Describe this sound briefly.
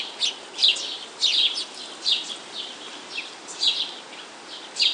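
Small songbirds chirping, short high notes in quick runs that repeat all the way through.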